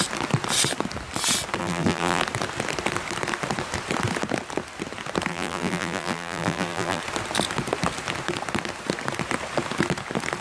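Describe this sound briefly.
Heavy rain hitting a plastic bag over the microphone: a dense, steady patter of drop hits.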